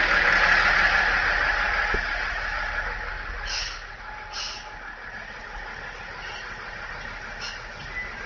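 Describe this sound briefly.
Tenryū Hamanako Railway diesel railcar standing at the platform with its engine running.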